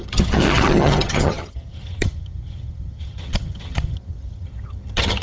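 A scuffle between people: a long rush of rustling and clattering about half a second in, then a few separate dull thumps and a short scrape near the end.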